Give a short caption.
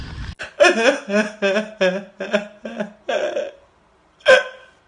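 A man sobbing loudly: a quick run of short catching sobs.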